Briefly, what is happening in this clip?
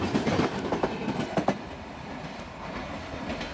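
An express train hauled by an Indian Railways WAP-7 electric locomotive passes at speed, its LHB coaches' wheels clattering over the rail joints in a fast, continuous run of clicks.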